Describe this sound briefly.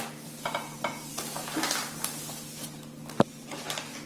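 Plastic bag of frozen chicken tenders rustling and crinkling in irregular bursts as hands reach into it.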